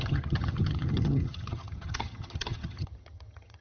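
Mixed background noise: a low rumble with scattered short clicks and knocks, cutting off suddenly about three seconds in.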